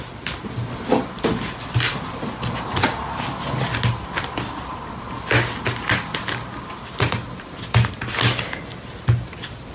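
Irregular soft taps, clicks and rustles as a raw chicken drumstick is pressed and turned in a thin plastic tray of dry seasoned flour.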